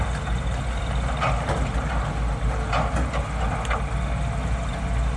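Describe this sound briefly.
Heavy diesel engines of tracked hydraulic excavators running steadily, with scattered clanks and knocks as the buckets dig into rocky soil.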